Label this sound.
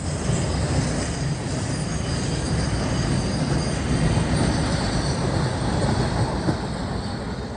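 freight train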